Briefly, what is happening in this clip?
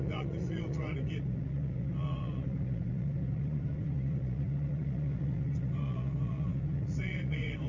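Diesel engine of a tractor-trailer droning steadily inside the cab at highway speed.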